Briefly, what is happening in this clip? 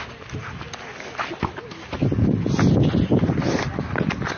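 Footsteps on grass and a few sharp knocks of a soccer ball being kicked.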